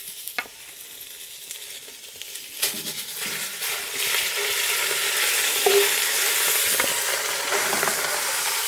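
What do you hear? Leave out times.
Mixed minced meat sizzling as it fries in hot oil in a cast-iron Dutch oven, with a wooden spatula scraping and tapping against the pot.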